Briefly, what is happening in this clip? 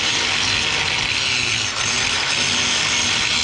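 Corded angle grinder running at speed, its disc grinding the steel of a trailer's jacking beam. The motor whine dips in pitch a few times as the disc is pressed harder into the metal.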